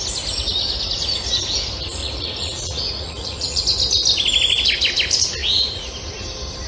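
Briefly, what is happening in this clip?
Woodland ambience.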